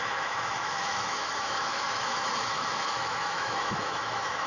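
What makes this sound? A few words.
blow torch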